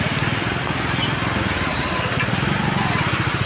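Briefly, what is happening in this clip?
Busy city street traffic: motorbikes, cars and auto-rickshaws passing, a steady mix of engine and tyre noise with a few short clicks.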